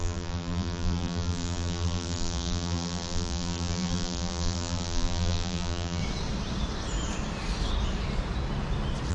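Steady outdoor background noise with a few short, high, falling bird chirps scattered through it.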